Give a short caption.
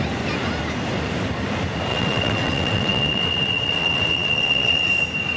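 Norfolk Southern intermodal train of flatcars carrying truck trailers rolling past, with continuous wheel-on-rail rumble.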